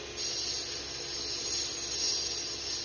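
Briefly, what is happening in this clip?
Steady low drone of a crane's engine running as it hoists the hook.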